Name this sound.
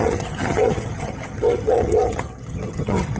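animal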